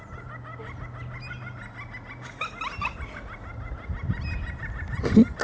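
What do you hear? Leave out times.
Gull calling during copulation: a fast run of short, repeated laughing notes.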